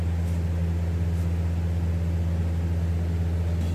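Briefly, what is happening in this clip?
Steady low machine hum, with a cleaver's blade knocking down onto a plastic cutting board as a potato is sliced.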